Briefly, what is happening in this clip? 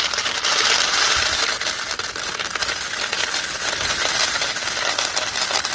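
M&M's chocolate candies poured from a plastic bag into a wooden dispenser bin.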